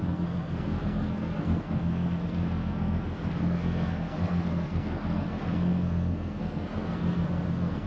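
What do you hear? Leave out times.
Yamaha GP1800R SVHO jet ski's supercharged four-cylinder engine running at a steady speed, its hum holding one pitch throughout, over a steady rush of water and wind noise.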